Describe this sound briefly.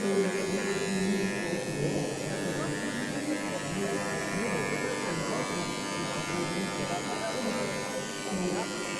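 Handheld Dremel rotary tool running with a steady motor whine as its bit engraves lines into a sheet of acrylic.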